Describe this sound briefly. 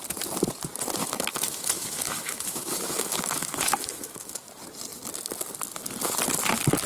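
Dry pine needles and gravelly soil rustling and crackling under a hand as a mushroom is dug out and picked, in irregular bursts broken by two brief silences.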